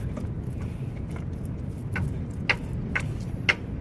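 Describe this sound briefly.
Paint roller worked in a plastic paint tray.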